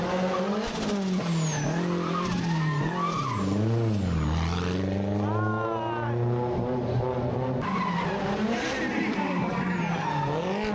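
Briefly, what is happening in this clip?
A car engine revving hard.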